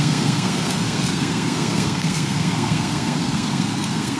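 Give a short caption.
Steady outdoor background hum with no calls, broken by a few faint, short clicks.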